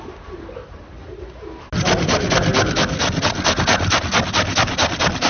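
Raw potato being grated on a metal grater: quick rhythmic scraping strokes, about five a second, starting suddenly about one and a half seconds in.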